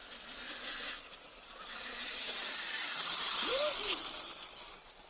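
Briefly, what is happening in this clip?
Deller electric bike riding through packed snow, its tyres hissing and crunching.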